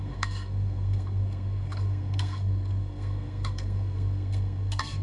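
Irregular sharp clicks and clinks, a few a second, over a loud steady low hum.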